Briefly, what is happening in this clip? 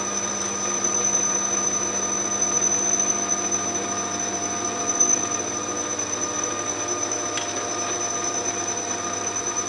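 A few scattered clicks and knocks.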